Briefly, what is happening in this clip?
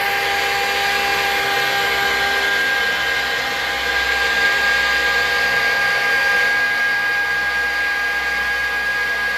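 York YCIV air-cooled chiller's screw compressor running with a steady whine over a steady hiss; this is the sound the title calls abnormal.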